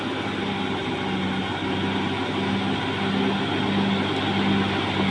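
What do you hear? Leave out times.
Caterpillar D6R XL bulldozer's diesel engine running steadily under work.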